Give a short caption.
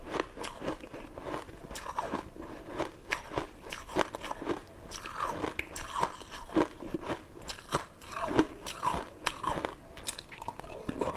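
Close-miked eating sounds: many irregular crunching bites and chewing into a round, translucent treat taken from a spoon.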